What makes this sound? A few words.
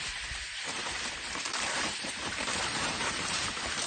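palm leaves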